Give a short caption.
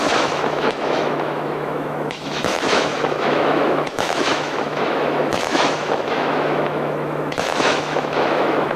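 Royal Fireworks 'Paradise of Colors' (RFC 1481) multi-shot firework going off.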